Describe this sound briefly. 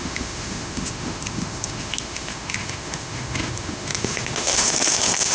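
Cat eating food out of a person's palm: close-up chewing made of many sharp crunchy clicks.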